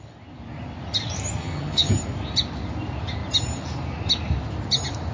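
Small birds chirping repeatedly, short high chirps about twice a second from about a second in, over low background noise.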